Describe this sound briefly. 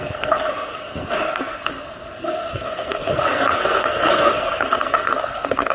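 Water sloshing and splashing as a dog paddles through a pool close to the microphone.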